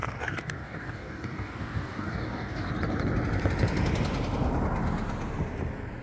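A road vehicle passing by: its noise builds, peaks about three and a half to four and a half seconds in, then fades, over a steady low rumble. A few sharp clicks sound near the start.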